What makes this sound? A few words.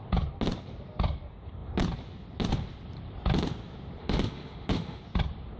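fireworks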